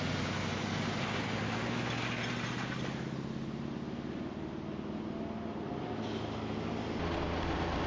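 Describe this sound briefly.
Diesel engines and tyres of heavy military vehicles driving past in a convoy: a wheeled Piranha 5 armored vehicle.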